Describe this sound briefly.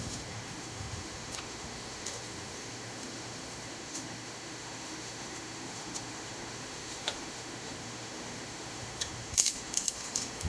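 Wet, squishy eating sounds: fingers pulling at a whole roast chicken and chewing.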